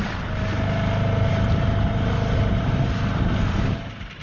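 Dinghy's outboard motor running at speed, with water rushing past the hull and wind buffeting the microphone; a steady whine rides over the low engine rumble. The sound drops away suddenly about three and a half seconds in.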